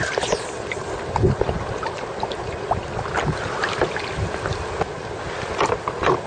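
Shallow sea water lapping and sloshing, with light wind on the microphone and scattered small splashes and drips, two sharper splashes close together near the end.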